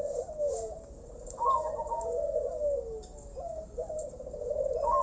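Several caged doves cooing without pause, their phrases overlapping, with higher notes breaking in about one and a half seconds in and again near the end.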